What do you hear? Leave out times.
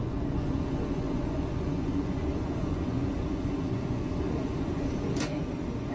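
Steady low running rumble of a CAF-built diesel multiple unit, heard from inside the passenger carriage.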